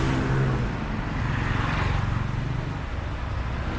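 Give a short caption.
Street traffic.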